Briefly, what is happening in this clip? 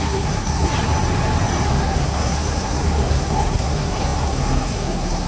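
SRT diesel railcar standing at the platform with its engine running: a steady low rumble with a faint, even whine held over it.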